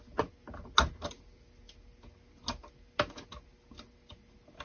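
Sparse, irregular metal clicks and taps of hand tools working on the parts of a Farmertec MS660 chainsaw being taken apart, the sharpest about a second in.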